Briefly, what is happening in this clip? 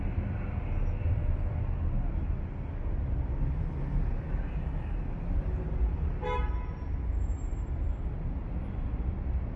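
City street traffic noise, a steady low rumble of vehicles.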